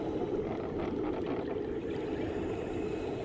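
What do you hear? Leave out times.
Steady low underwater rushing heard through a microphone submerged in a swimming pool.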